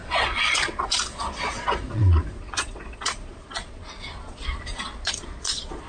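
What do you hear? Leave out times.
Close-up chewing and mouth sounds of a person eating egg-topped fried rice and kimchi: a continuous run of many small clicks and smacks.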